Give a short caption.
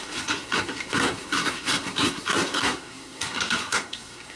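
Screwdriver backing the motherboard screws out of a computer's steel chassis: runs of rapid clicking and scraping, metal on metal, with short pauses between screws.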